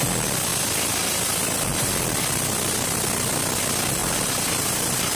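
Re Audio SX15 V2 car subwoofer playing bass so loud that the recording is a steady, heavily distorted rumble, with a few deeper bass pulses about two seconds apart. The air pushed by the subwoofer is strong enough to blow hair about.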